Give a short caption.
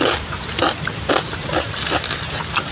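A raw cucumber, fresh off the vine, being chewed.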